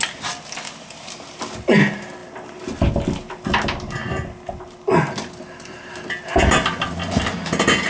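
Scattered knocks and clatter of a heavy one-piece porcelain toilet being handled and set down on a tiled floor, busier near the end.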